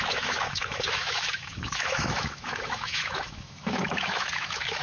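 Irregular splashing and sloshing of shallow muddy floodwater as a person's hands sweep and grope through it for fish buried in the mud, with feet shifting in the water.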